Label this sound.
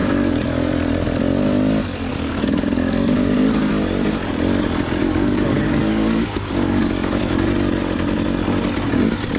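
dirt bike engine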